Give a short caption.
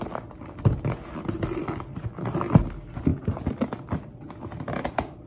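Paperboard doughnut box being handled as its paper sleeve is slid off and the lid opened: crinkling and scraping with light taps against the tabletop.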